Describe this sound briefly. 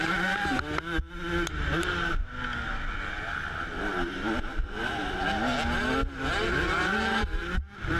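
2008 Yamaha YZ125 single-cylinder two-stroke motocross bike racing, its engine revving up and down over and over with brief sudden drops where the throttle is chopped, under a steady low wind rumble on the microphone.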